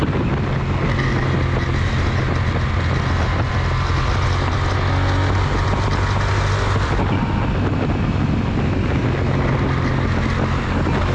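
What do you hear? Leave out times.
Yamaha Super Ténéré's parallel-twin engine through a Mivv Speed Edge slip-on exhaust, held at a steady highway cruise, with wind rushing past the microphone.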